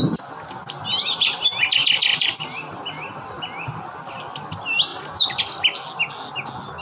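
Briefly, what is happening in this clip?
Several birds chirping and singing, with rapid trills and quick repeated notes, over a steady background hiss.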